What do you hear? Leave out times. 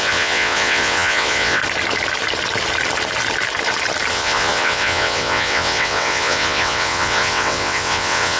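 Chicken thigh pieces sizzling and crackling in hot sunflower oil in a granite-coated kazan.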